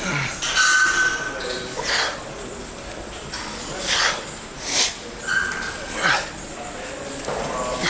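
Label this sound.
exhalation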